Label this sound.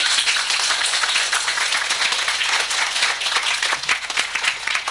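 applause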